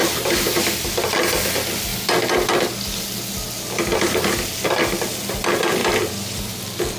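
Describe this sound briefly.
Chorizo and nopales sizzling in a frying pan while a metal spoon stirs them.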